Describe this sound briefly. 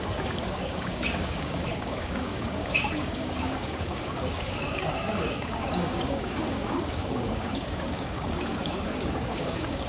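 Steady trickle of running water, with a couple of sharp clicks along the way.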